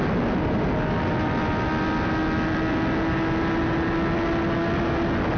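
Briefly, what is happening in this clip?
Inline-four sportbike engine cruising at highway speed under heavy wind rush.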